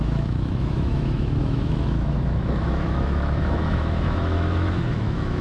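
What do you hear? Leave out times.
Motorcycle engine running under way on a highway, with wind and road noise on the rider's camera and surrounding traffic.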